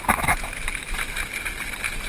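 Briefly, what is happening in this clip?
Mountain bike rolling down a rocky dirt trail: tyres crunching over rock and gravel and the bike rattling, with frequent knocks over the bumps.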